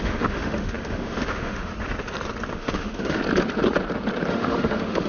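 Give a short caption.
Mountain bike riding over a rough off-road trail: tyres crunching on stones and the bike rattling, with many sharp knocks and wind rumbling on the microphone.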